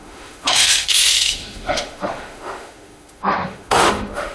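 Metal parts of a cinema chair frame clinking and scraping as they are handled, in several short bursts, the loudest about a second in and again near four seconds.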